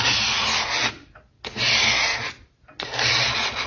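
150-grit sandpaper rubbed over a brass clock dial in three strokes, each about a second long with short pauses between, putting a straight grain on the metal before silvering.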